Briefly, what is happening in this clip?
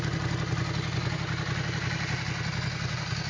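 2016 Ducati Scrambler's air-cooled L-twin engine idling steadily through an aftermarket DG silencer, its stock catalytic converter removed.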